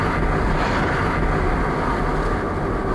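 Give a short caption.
Car driving, its engine and tyre noise heard steadily from inside the cabin.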